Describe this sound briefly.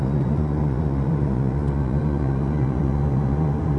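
Cabin noise inside a Boeing 737 MAX 8 airliner in descent: a steady low rush of airflow and engine noise, with a faint whine running through it.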